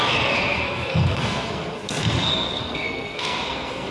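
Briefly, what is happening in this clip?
Badminton play: sharp racket hits on the shuttlecock, shoe squeaks and footfalls of the players on the court mat, with background voices.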